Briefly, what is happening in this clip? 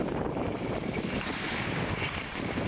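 Wind buffeting the camera's microphone while skiing downhill, over the hiss of skis sliding on packed snow.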